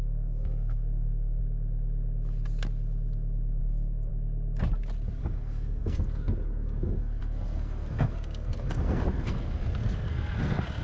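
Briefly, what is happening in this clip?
Volkswagen Golf VII's 1.6 TDI four-cylinder diesel idling after a cold start at −8 °C, heard first from inside the cabin.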